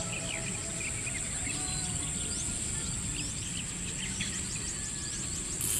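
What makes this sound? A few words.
rooster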